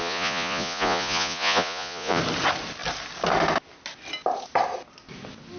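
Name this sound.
frying pan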